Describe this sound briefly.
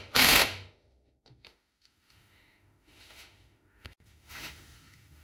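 Cartool CT03056 cordless impact wrench hammering on a car's wheel lug bolt in three loud bursts.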